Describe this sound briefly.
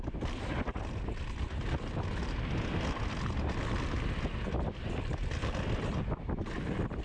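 Wind rushing over the point-of-view camera's microphone while a Polygon XquareOne DH9 downhill mountain bike runs fast over a dirt forest trail, its tyres rumbling and the bike giving off frequent short knocks and rattles over the bumps.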